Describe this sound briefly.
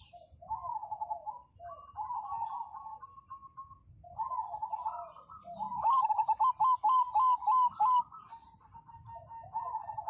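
Zebra dove (perkutut) cooing: a string of rhythmic rolling coo phrases.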